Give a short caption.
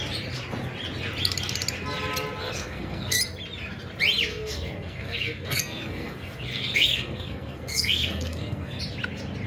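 Many caged small parrots, cockatiels and lovebirds, chirping and calling together.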